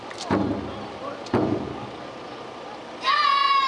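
A large taiko drum on the float is struck three times, about a second apart, each a deep thud. About three seconds in, a loud, high, long shout begins and falls slightly in pitch as it is held.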